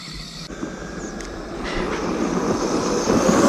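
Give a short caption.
1/5-scale Arrma Outcast electric RC truck on a full-throttle speed run: the high whine of its motor fades as it races away.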